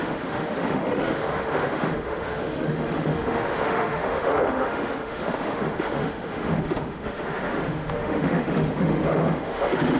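Fat bike riding along a frozen forest trail: tyres rolling over the ground and drivetrain noise, with wind buffeting the microphone.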